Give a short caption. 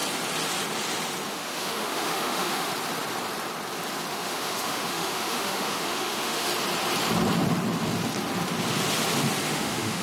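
Heavy rain drumming on a car's roof and windshield, heard from inside the car as a dense, steady hiss.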